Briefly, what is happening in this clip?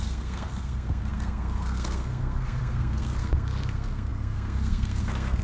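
Laundry being washed by hand in a metal basin: water sloshing and wet cloth being squeezed and wrung, over a steady low rumble, with a few sharp knocks.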